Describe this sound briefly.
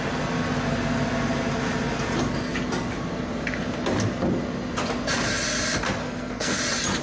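Steady mechanical hum of powered workshop machinery, holding several steady tones.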